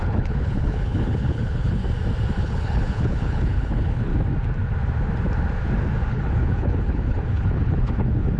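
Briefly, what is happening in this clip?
Wind rushing over the microphone of a camera on a road bike ridden at race speed, steady throughout.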